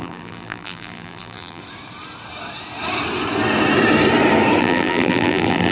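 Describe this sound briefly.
Axial SCX6 Honcho radio-controlled rock crawler driving slowly.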